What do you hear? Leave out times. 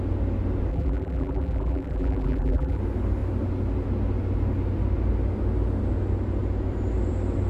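Daihatsu Gran Max running on the road, heard from inside the cab: a steady low engine and road rumble that swells slightly.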